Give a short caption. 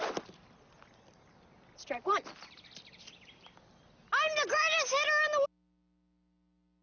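A child's voice calling out loudly in a long, wavering tone over faint outdoor background, with two brief fainter sounds earlier on.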